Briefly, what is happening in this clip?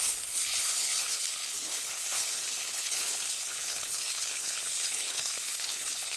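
Flour-coated beef chunks frying in bacon fat in a small pan on a Trangia Mini alcohol stove.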